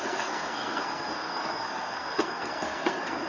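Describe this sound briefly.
Toronto Flexity Outlook low-floor streetcar rolling past on its rails: a steady rumble of wheels on track.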